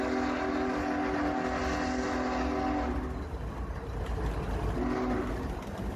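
A locomotive's multi-note chord horn sounds a long blast that cuts off about three seconds in, then a short blast around five seconds in, over the low rumble of the passing train.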